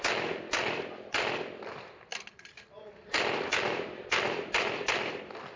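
Pistol shots fired in rapid strings, each crack followed by a short echo. Three shots come about half a second apart, then a pause of about two seconds with faint ticks, then about five more shots in quick succession.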